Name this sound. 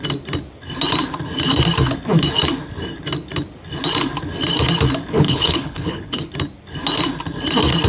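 stepper motor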